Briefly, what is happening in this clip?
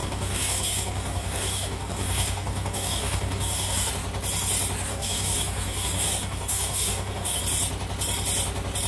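Long two-man hand saw ripping lengthwise through a teak slab.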